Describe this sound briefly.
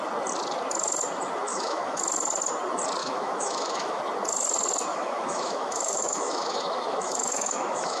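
Eurasian wren calling.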